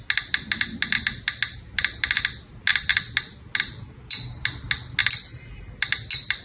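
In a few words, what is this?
steel bowl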